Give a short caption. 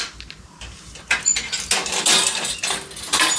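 A bird gives a quick run of falling chirps.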